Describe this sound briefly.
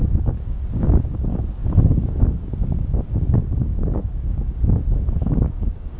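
Wind buffeting the camera microphone.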